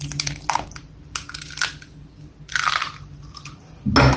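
Crackling, crunching eggshell as a raw egg is broken and emptied into a glass bowl of flour, in several short bursts, then one louder knock near the end.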